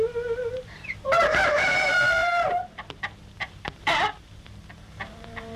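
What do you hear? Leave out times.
Chickens in a barn.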